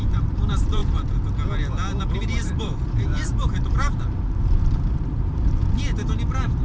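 Passenger van driving, its engine and road noise making a steady low rumble inside the cabin, with a man talking over it.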